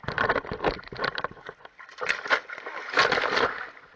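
Juvenile tarpon thrashing in shallow water as it is landed by hand: loud, uneven splashes and slaps in three flurries, the last and loudest a little past the middle.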